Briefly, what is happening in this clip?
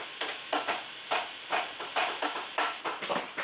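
Bootmaking workshop sounds: an irregular run of sharp taps, clicks and knocks from hand tools and a machine working a tire-tread boot sole.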